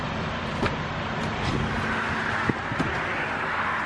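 Steady road traffic noise, with a few faint clicks and knocks of handling around the car door.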